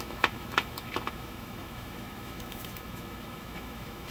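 A few light clicks and taps of small plastic model parts and a glue bottle being handled, within the first second or so. Then faint room tone, with a brief rustle near the end.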